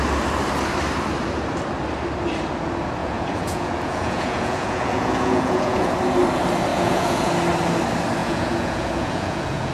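Street traffic noise with an electric trolleybus passing close and pulling away. A steady hum from the trolleybus, with tyre noise, is loudest about five to seven seconds in.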